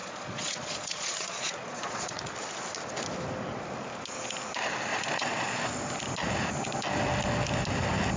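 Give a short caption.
Scattered clicks and scuffs of the mortar tube and fuse being handled on gritty ground.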